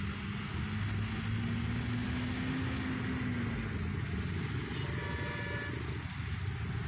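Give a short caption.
Engine of a passing motor vehicle.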